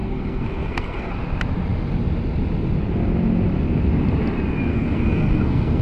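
Vespa Sprint S scooter's single-cylinder four-stroke engine running steadily while riding, with wind noise on the microphone.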